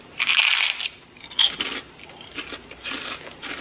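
A pork rind bitten with one loud crunch about half a second in, then chewed with softer, scattered crunches.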